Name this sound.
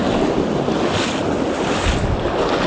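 surf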